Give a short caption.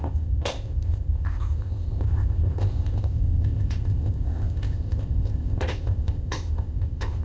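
Irregular clicks and knocks of hard plastic as a projector's plastic top cover is pressed and snapped onto its housing, a few louder snaps standing out, over a steady low hum.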